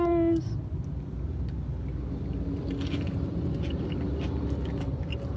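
A person biting into a soft shrimp taco and chewing it, with small wet mouth clicks over a low steady hum. A drawn-out voice sound opens the stretch.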